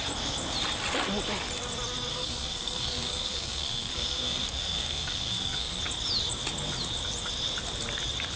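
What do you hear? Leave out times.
Forest insects droning steadily on one high note.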